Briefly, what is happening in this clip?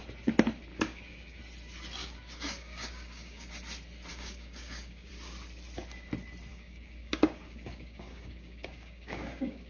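A gloved hand tossing and squeezing seasoned wild chives (dallae) in a wooden bowl, making irregular soft crinkles, squelches and knocks against the bowl.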